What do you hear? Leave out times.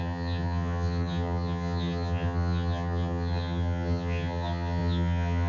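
Chickens clucking and small birds chirping over and over.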